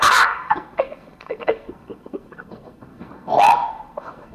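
Short, high, pitched yelps, like a small dog's barks: one just after the start and another near four seconds in, with light clicks and taps in between.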